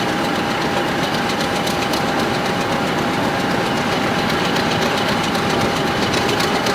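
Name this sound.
diesel locomotive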